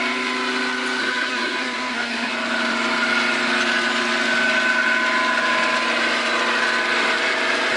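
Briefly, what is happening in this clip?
Model diesel locomotive's DCC sound decoder playing a diesel engine running, steady and loud.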